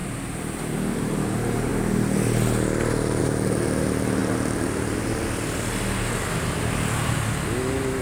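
A motor vehicle passing on the road, its engine growing louder to a peak about three seconds in and then slowly fading.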